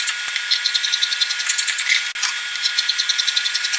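Scissors cutting lengthwise through a cotton blouse panel in a quick run of small snips and clicks, several a second, with a few louder ones. A steady air-conditioner hum runs underneath.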